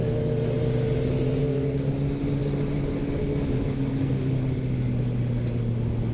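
Kawasaki Ninja ZX-10R's inline-four engine running at a steady, moderate speed under way, its pitch holding almost level, with wind rumble on the microphone.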